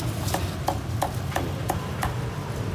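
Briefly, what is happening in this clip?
Cleaver chopping roast pork on a chopping block: sharp, separate chops in irregular runs with short pauses between, over a steady low hum.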